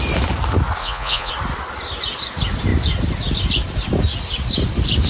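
Small birds chirping, a quick run of short high notes repeating over and over, over a low uneven rumble.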